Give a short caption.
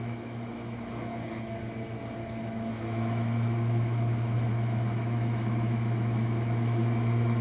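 Jenn-Air dishwasher running a rinse-only cycle.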